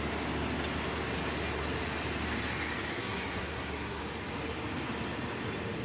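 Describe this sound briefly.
Diesel locomotive No. 4133 of the State Railway of Thailand heading a rapid passenger train, its engine a steady low drone under continuous rail and wheel noise.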